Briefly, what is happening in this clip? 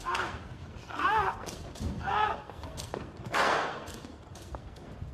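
Commotion of a staged fight: repeated thuds, slams and crashes mixed with people's voices.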